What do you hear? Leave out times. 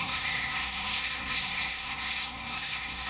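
Handheld rotary tool with a sanding drum running and grinding down a small servo arm. The motor whine dips in pitch each time the drum is pressed into the part, with repeated bursts of sanding hiss.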